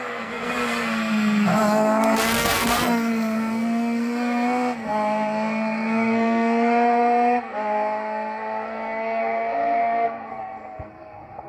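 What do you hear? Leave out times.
Rally car engine at full throttle, revs climbing and dropping in steps with quick gear changes, in two loud spells.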